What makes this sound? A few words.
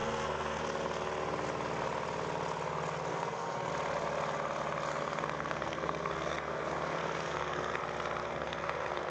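floatplane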